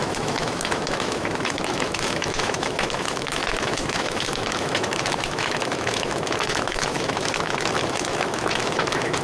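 Wood logs burning in a fireplace, with irregular crackles and pops over a soft steady hiss.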